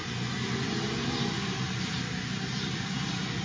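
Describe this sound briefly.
A steady low engine-like drone runs throughout.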